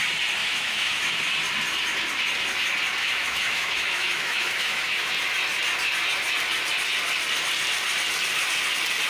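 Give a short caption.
TT-scale model trains running on the layout track: a steady whir of small locomotive motors and wheels rolling over the rails.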